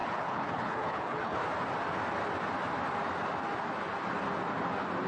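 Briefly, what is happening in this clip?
Boeing 747 jet engines at takeoff thrust.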